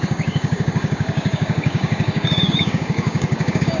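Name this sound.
ATV engine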